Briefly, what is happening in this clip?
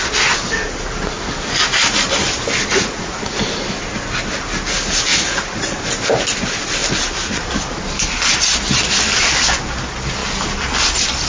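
A large knife slicing and scraping through a raw leg of lamb on a wooden cutting board, in repeated short strokes, with now and then a sharp knock of the blade against the wood.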